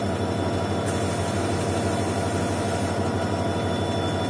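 Goods-train locomotive running with a steady low hum, heard from inside its cab. A high hiss joins for about two seconds, starting a second in.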